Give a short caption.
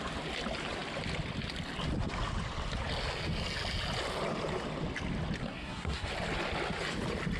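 Wind rumbling on the microphone over lapping river water, with a few knocks and clicks as fishing rods are set down among the rocks.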